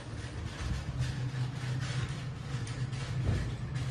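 A steady low mechanical hum with a rough noisy rumble over it, like a motor or engine running without a break.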